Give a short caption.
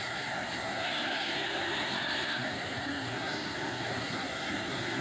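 Electric arc welding on steel girders.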